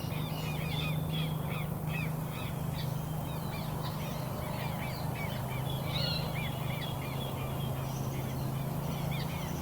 Camino de Hueso, Mercedes, Buenos Aires, Argentina - Del Campo a la Ruta 2
Recorriendo el Camino de Hueso, desde los límites rurales de Mercedes hasta la Ruta Nacional 5
17 June 2018, ~18:00